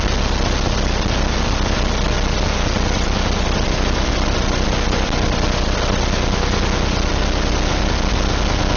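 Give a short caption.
Loud, steady engine and wind rumble recorded from a moving vehicle, distorted and unchanging throughout.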